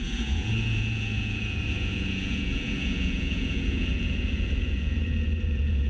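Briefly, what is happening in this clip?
Motorcycle engine running at a steady cruising speed under the rider, with wind noise and a constant high whine.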